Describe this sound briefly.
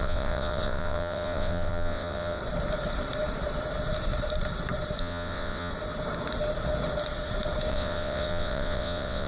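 Motorcycle riding at steady road speed on a wet road: a constant engine hum under wind and tyre noise, with scattered small ticks.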